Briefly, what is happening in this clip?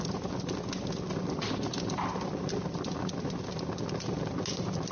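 Campfire crackling.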